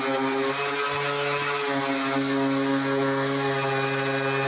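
Random orbital sander with a 120-grit disc running on wood, giving a steady humming drone that stops near the end.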